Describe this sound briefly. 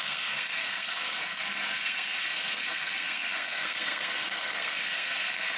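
Battery handheld milk frother whirring steadily as it whisks hot milk into foam.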